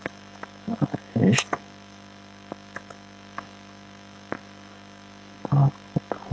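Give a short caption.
A steady electrical hum with many overtones runs under sparse keyboard clicks.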